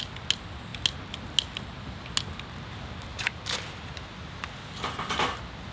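Firewood burning in a portable metal fire box, crackling with sharp irregular pops over a low steady rumble, and a quicker run of crackles a little before five and a half seconds in.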